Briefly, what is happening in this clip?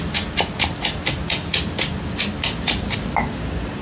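Wooden pestle pounding shredded green papaya and chilies for som tam in a mortar.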